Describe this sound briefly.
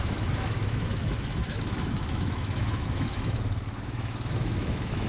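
Royal Enfield Himalayan's single-cylinder engine running steadily under way, with a constant rush of wind and road noise.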